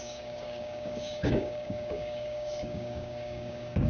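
Broom handle knocking against the ceiling: one knock about one and a half seconds in and another right at the end, over a faint steady hum.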